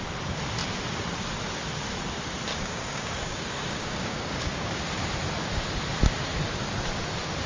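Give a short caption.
Surf washing over a rocky shore with wind, a steady rushing noise.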